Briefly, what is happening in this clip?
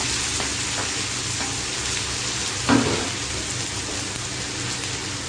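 Chopped onion, green chilli and tomato sizzling steadily in hot oil in a pan.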